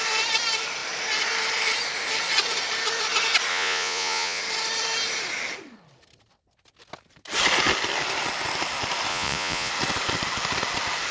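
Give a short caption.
Clicks and knocks of a DeWalt compact router being set on an oak panel on a pivot jig.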